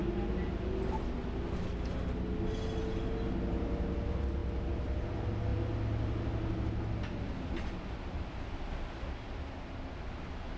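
Diesel city bus heard from inside, its engine and drivetrain pulling away with a whine that rises slowly over the first few seconds, then a steady low drone that eases off about eight seconds in, over steady road noise.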